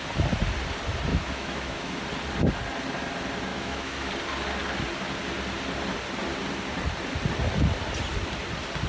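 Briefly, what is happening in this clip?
A steady low machine hum.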